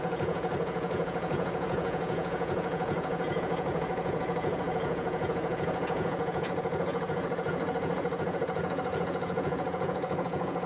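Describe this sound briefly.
Railroad speeder's small engine running steadily with a rapid mechanical chatter as the car rolls along the track.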